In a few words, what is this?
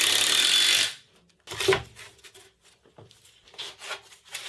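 cordless drill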